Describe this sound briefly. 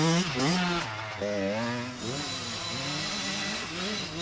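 Youth dirt bike engines revving hard and shifting as the bikes ride past, the pitch climbing and dropping again and again through the gears, with more than one bike heard at times.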